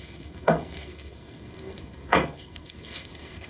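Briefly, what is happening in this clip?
Small brass lighter parts being worked by gloved hands: short bursts of rubbing and scraping as the threaded brass pieces are turned and unscrewed.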